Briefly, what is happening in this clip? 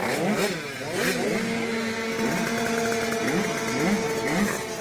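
Tuned two-stroke racing scooter engines being revved hard, over and over.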